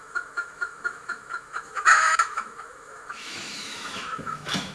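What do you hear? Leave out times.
Chickens clucking in a steady run of short calls, with a couple of falling chirps.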